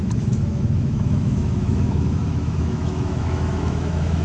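A steady low rumble of a running engine, with a faint hum coming in about one and a half seconds in.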